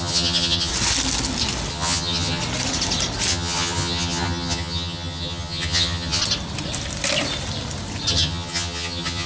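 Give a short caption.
Leafy branches rustling and scraping against a homemade plastic-pipe fruit picker on a pole as it is worked through the tree, with scattered light clicks and knocks as fruit is pulled off and drops into the pipe.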